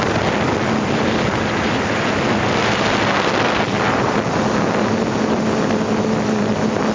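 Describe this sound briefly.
3DR Solo quadcopter's motors and propellers, heard from the GoPro on board: a steady low hum mixed with loud wind rush over the microphone.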